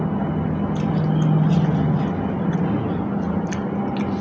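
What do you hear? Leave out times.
People eating rice with their hands from steel pots: soft squishing of rice being mixed, chewing and scattered small clicks, over a steady low hum.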